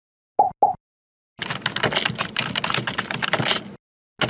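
Computer keyboard typing, a quick run of key clicks for about two seconds as text is typed into a search bar, then one more short click near the end. Two short blips come first, about half a second in.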